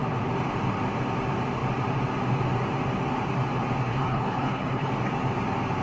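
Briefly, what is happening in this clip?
Steady hiss of a frying pan of salted water heating on the stove, not yet at the boil.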